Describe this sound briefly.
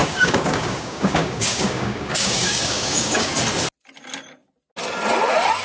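Workshop machine sounds from several cuts: a steady low noise.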